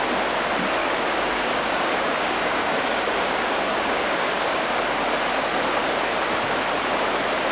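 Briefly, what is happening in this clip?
Shallow river rapids: water rushing steadily over and between rocks in a Class II riffle.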